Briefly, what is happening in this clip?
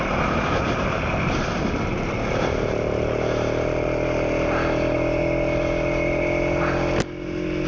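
BSA Bantam two-stroke single-cylinder engine pulling away.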